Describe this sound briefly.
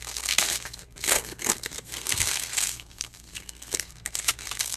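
Foil trading-card pack wrappers crinkling and tearing in a run of irregular rustling bursts as packs are ripped open by hand.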